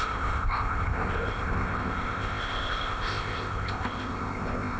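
Steady low rumble of the boats' engines running, with a faint steady hum joining about four seconds in.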